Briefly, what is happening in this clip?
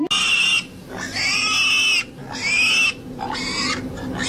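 Pig squealing.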